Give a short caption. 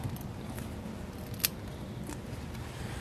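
Hand wire-crimping pliers snipping and clicking shut on a wire connector, a few sharp metallic clicks.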